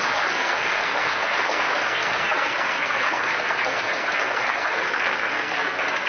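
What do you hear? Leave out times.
Audience applauding.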